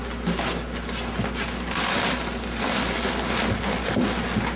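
Plastic sheeting crinkling and rustling as hands pull and press it inside a cardboard box, with the box flaps scraping; the rustle swells about two seconds in and again a little later, and a few light knocks come near the end.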